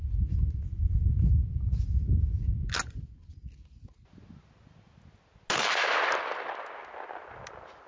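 One shot from a 12-gauge Mossberg 930 semi-automatic shotgun firing a target load about five and a half seconds in, loud and sudden, its echo fading over about two seconds. Before it come a low rumble and a single sharp metallic click about two and a half seconds in as the gun is loaded.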